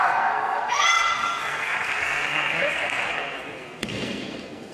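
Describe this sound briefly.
Kendo kiai: long, drawn-out shouts from the fighters, one after another, one rising in pitch.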